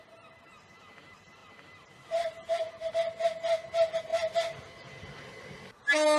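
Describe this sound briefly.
Train horns on Southern Class 377 Electrostar electric units.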